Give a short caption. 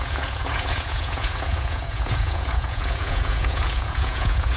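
Sliced onions and tomato purée frying in oil in a stainless steel pan: a steady sizzle with scattered crackles, stirred now and then with a silicone spatula, over a low rumble.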